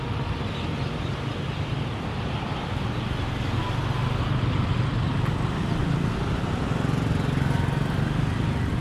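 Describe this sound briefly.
Road traffic.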